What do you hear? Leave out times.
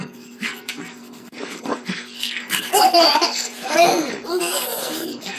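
A baby laughing hard in repeated bursts of giggles and belly laughs, set off by a small dog darting around.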